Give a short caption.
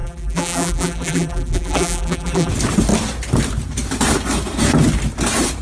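Corrugated cardboard box being cut and handled: irregular scraping, crackling and sharp knocks as slits are cut along its fold lines so the box can be bent round.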